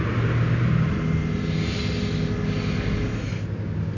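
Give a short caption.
A steady low mechanical hum.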